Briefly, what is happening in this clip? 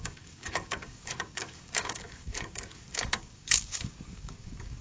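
Wrench working the transmission cooler line fittings at the bottom of the radiator: irregular metallic clicks and clinks, with low rumbling handling noise.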